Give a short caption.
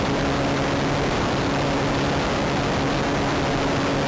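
Magnum .91 four-stroke glow engine on a 1/4-scale RC Spacewalker running steadily in flight, heard loud and close from on board the airframe, with a constant rush of air and propeller noise.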